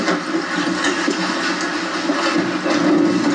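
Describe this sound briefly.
Soundtrack of a TV drama heard through a television's speaker.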